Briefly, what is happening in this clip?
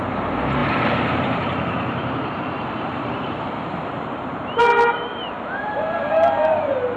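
Steady city traffic passing close by.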